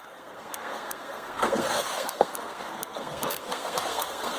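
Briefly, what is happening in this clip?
River water rushing steadily over rocks.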